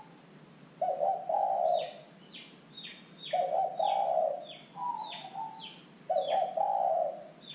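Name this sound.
dove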